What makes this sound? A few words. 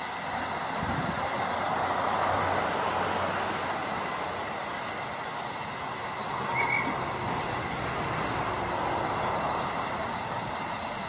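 steam locomotive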